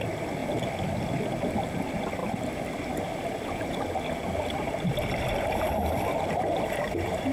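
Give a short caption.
Scuba divers' exhaled air bubbles rising underwater, a steady irregular bubbling and gurgling.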